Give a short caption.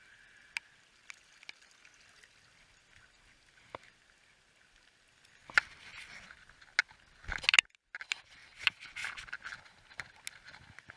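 A hooked salmon splashing and thrashing at the surface as it is played in close and landed, in steady rain. Scattered sharp ticks run throughout.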